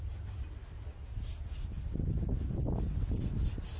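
Hand brush scrubbing the car's rear suspension arm, in quick back-and-forth strokes at about four to five a second. A few dull knocks come around the middle and are the loudest part.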